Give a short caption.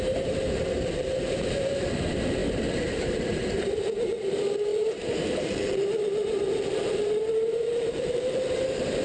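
Electric go-kart's motor whining, its pitch rising on the straights and dropping into the corners as the kart speeds up and slows down, over a steady rush of tyre and wind noise.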